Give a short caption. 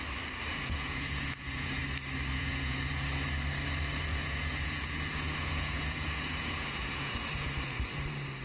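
Inboard sound of a Formule Renault 2.0 racing car's 2-litre four-cylinder engine running hard, its note stepping down in pitch several times as the sequential gearbox shifts, with steady wind rush over the cockpit.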